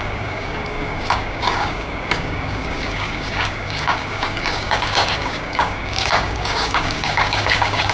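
Plastic spatula stirring and scraping a thick pumpkin, coconut and wheat-flour mixture in a plastic bowl: scattered soft clicks and scrapes that grow quicker and louder from about three and a half seconds in as the flour works into the mash.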